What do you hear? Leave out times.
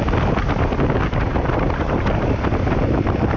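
Steady wind rushing over the microphone of a camera on a moving KTM 1190 Adventure motorcycle, with the bike's engine running underneath.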